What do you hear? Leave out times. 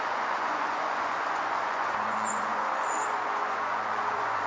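Outdoor ambience.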